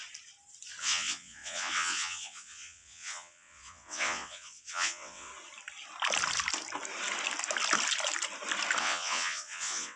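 Hands squeezing and kneading soaked, crumbled yellow brick in a tub of muddy water: wet splashing and sloshing that comes in bursts, loudest about a second in and again from about six to nine seconds in.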